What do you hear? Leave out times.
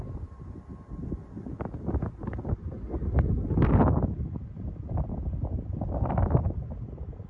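Wind buffeting the microphone in uneven gusts.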